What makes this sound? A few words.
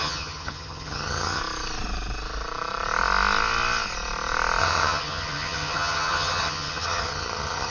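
motorcycle engine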